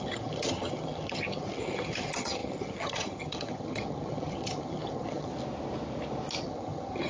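Boiled snow crab legs being cracked and picked apart by hand and eaten: scattered sharp shell cracks and clicks, several close together a couple of seconds in and one more near the end, with chewing.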